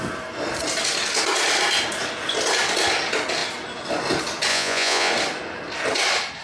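Hockey card packs being handled and their wrappers crinkled: a click at the start, then several short bursts of rustling, the loudest about one and a half seconds in.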